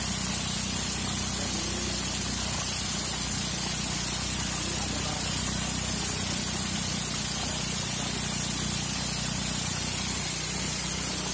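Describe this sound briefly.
Engine-driven corn sheller running steadily under load as cobs are fed in: a loud, unbroken low engine hum beneath a steady high hiss.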